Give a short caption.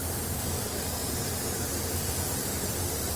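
Air spray gun hissing steadily as it sprays red automotive paint onto the car's body, over the steady low hum of the paint booth's ventilation.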